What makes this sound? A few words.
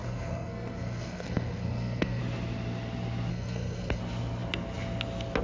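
hum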